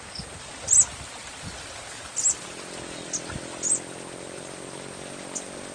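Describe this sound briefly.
Olive-backed sunbird (sogok ontong) giving short, thin, high chirps, about ten scattered irregularly, over steadily running water.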